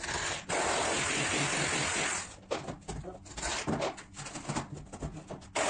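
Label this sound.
power drill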